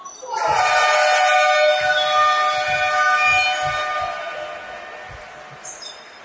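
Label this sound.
buzzer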